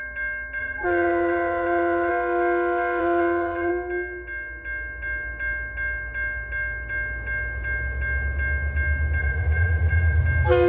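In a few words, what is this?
train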